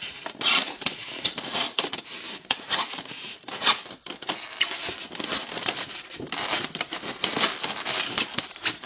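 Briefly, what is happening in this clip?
Utility knife blade cutting through a styrofoam cooler lid: a dense run of short, scratchy strokes as the blade drags through the foam.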